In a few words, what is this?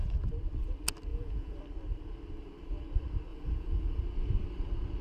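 boat motor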